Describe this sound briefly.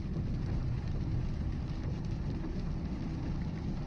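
Steady cab noise of a semi truck driving on a rain-wet highway: a low engine and road rumble with the hiss of tires on wet pavement and rain.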